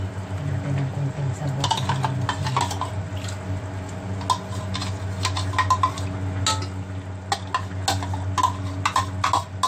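A metal spoon clinking and scraping against a small ceramic bowl as seasoning is scooped out into a pan of simmering broth, giving many irregular sharp clicks over a low steady hum.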